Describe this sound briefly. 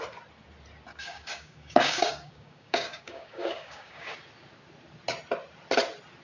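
A metal spoon scraping and knocking against a blender jar and a stainless steel bowl as blended fish paste is scooped out. It comes as irregular clinks and short scrapes.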